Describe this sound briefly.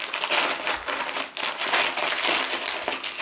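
Wrapping paper crinkling and tearing as a Siberian husky rips open a wrapped present with its teeth and paws, in uneven bursts of rustling.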